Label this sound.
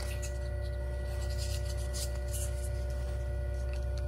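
electrical hum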